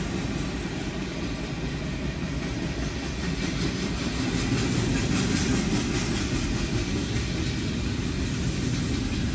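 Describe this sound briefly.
Freight train cars rolling past.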